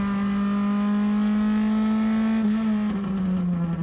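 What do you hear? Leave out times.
Race car's engine heard from inside the car at speed, its pitch climbing steadily under acceleration.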